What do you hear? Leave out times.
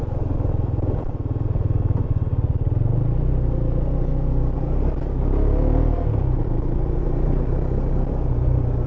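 KTM Duke 390's single-cylinder engine running as the motorcycle is ridden along, loud and steady, its pitch shifting a little mid-way as the throttle changes.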